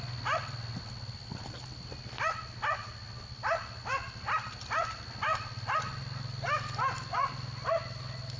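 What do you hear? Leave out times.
A dog barking off and on, short barks in runs of two to a dozen, over a steady low hum.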